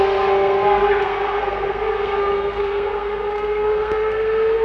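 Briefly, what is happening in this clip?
Ferrari 412 T2 Formula 1 car's 3.0-litre V12 at high revs, one sustained note whose pitch climbs slowly and steadily as the car accelerates.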